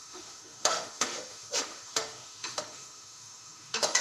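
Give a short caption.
Metal ladle scraping and knocking irregularly against a metal pot as chopped vegetables and chicken are stirred, over a steady sizzle of frying.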